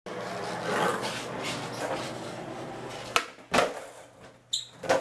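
Skateboard wheels rolling over a smooth hard indoor floor for about three seconds. Then come two sharp clacks of the board a little after three seconds in, a brief high squeak, and another clack near the end.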